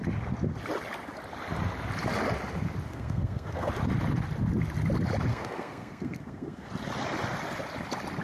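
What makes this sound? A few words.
wind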